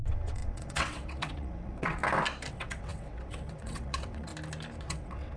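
Irregular clicking, tapping and scraping of hard plastic as a DVD player's disc carriage is worked loose and lifted out, with a screwdriver knocking against the plastic frame. There are louder clatters about half a second in, around two seconds in, and near the end.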